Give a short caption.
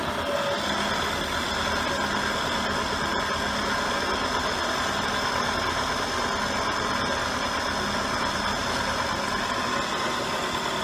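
Hartford vertical milling machine running steadily, its spindle motor and head giving a constant hum made of several steady tones.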